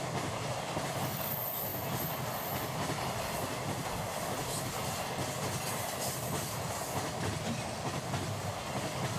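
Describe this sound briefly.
Container wagons of a long freight train rolling past, their wheels running over the rail joints in a steady clickety-clack.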